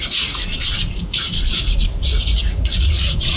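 Black pen nib scratching on watercolour paper in small looping strokes as curly hair is drawn: a faint, scratchy rasp repeated in short, irregular strokes.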